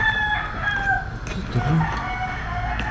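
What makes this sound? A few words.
rooster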